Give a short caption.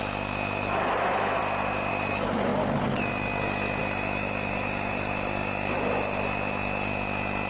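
Laser cutting machine at work on MDF.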